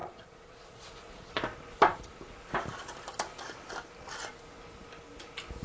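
A plastic acetone bottle and a rag being handled: scattered small clicks and light rustles, the sharpest about one and a half seconds in, over a faint steady hum.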